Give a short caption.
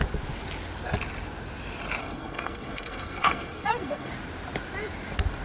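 Stunt scooter clacking on asphalt: sharp single impacts of the deck and wheels hitting the ground.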